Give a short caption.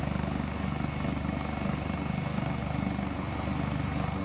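AgustaWestland AW139 helicopter running on the ground, its twin turboshaft engines and turning main and tail rotors making a loud, steady noise.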